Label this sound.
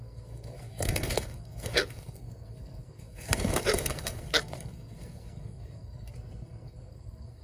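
bird wings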